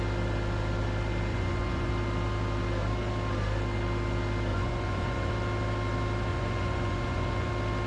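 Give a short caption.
Kubota KX91-3 mini excavator's three-cylinder diesel engine running steadily while the raised tracks are driven round on the hydraulic travel motors to bring the track seam into position.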